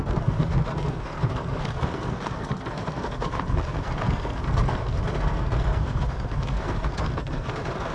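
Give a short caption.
Heavy rain pouring steadily.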